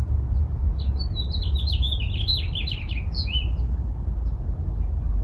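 A small songbird singing one rapid twittering phrase of quick high notes lasting about two and a half seconds and ending on a short downward slur, with scattered single chirps before and after, over a low steady rumble.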